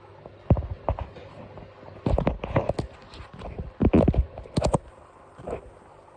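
Handling noise from a phone camera held against an aquarium: irregular knocks and rubs, in short clusters, over a faint steady hum.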